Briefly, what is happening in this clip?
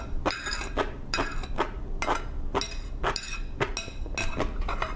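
Close-miked eating of fish roe.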